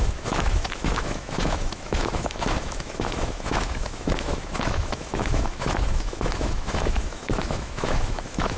This is me hiking in the forest :-)